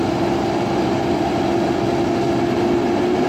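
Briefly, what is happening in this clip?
JCB backhoe loader's diesel engine running steadily under work, with one steady tone held through it.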